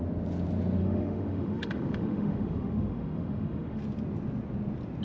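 Opel Mokka driving in sport mode, heard inside the cabin: a steady low engine drone with road and tyre rumble. The engine note is filled out by the car's artificial sport-mode engine sound, which is like an engine roaring.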